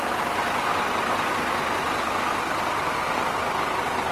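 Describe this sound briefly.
Scania P230 truck's diesel engine idling steadily, heard from beside the box body.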